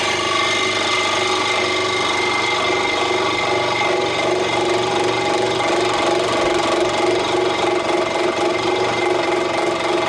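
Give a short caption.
Central Machinery 16-inch scroll saw running.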